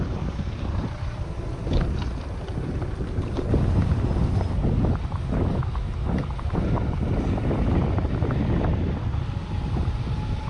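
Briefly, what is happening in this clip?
Wind buffeting the microphone of a chest-mounted action camera on a moving mountain bike: a loud, steady low rumble with scattered clicks and knocks.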